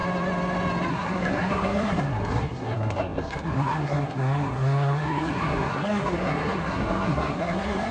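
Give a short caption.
Ford Focus RS WRC's turbocharged 2.0-litre four-cylinder engine heard from inside the cabin, its revs swelling and dipping with the throttle. The car is stuck in sixth gear, its only gear.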